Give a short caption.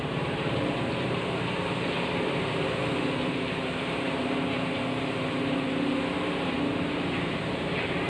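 Coal washery machinery running: a loud, steady industrial drone with several steady hums under a dense rushing noise.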